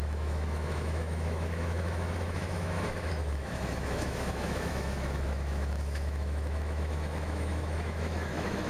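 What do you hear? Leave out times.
Scania OmniCity single-deck bus heard from inside the passenger cabin while under way: a deep, continuous engine drone that shifts in pitch and strength several times as the bus drives along.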